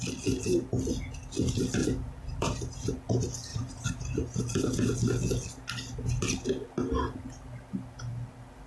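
A plastic spoon stirring and scraping white glue with slime activator in a plastic tub: quick clicks and scrapes that die down near the end. A steady electric fan hum runs underneath.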